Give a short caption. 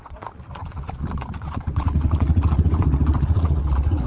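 Horses' hooves clip-clopping on a road.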